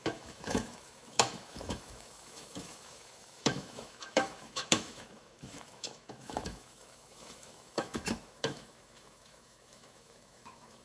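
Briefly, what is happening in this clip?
Wooden spatula stirring fried rice in a stainless steel electric cooker pot, with irregular knocks and scrapes against the metal over a faint sizzle.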